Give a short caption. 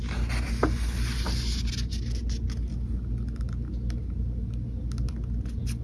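Pages of a printed sewing machine manual being turned and handled.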